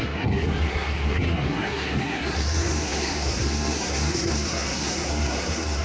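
Small motorboat's engine running steadily under way, with water rushing along the hull and wind buffeting the microphone. A higher hiss joins about two and a half seconds in.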